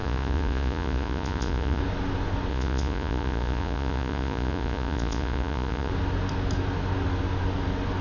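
Computer mouse clicking: four quick double clicks spaced a second or two apart, faint over a steady low electrical hum.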